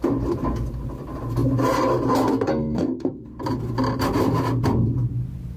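Scraping, rubbing and knocking as someone climbs into a stripped aluminum boat hull and moves about on it while handling the framing. The noise fades over the last second or two.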